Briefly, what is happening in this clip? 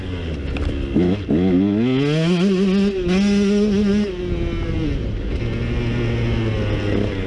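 Off-road motorcycle engine revving hard while being ridden, its pitch climbing and dropping back again and again.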